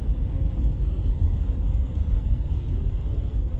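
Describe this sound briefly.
A car driving at road speed, heard from inside the cabin: a steady low rumble of engine and tyre noise.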